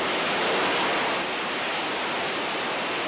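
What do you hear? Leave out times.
A steady rushing noise with no distinct tones or clicks, swelling slightly at times.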